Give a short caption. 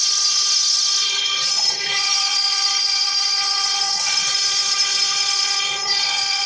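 CNC glass-engraving machine's drive motors whining in several steady tones at once, some tones cutting in and out as the machine moves.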